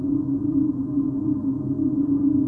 Jūrmala, Latvia, chimneys drone
geophone on the root of metallic chimney
Vidzeme, Latvija, 22 July 2020, ~18:00